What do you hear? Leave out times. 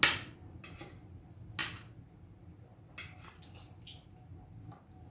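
A metal serving spoon clinking and scraping against a cast-iron skillet and a glass plate while bread pudding is dished up. The sharp clinks come in scattered clusters.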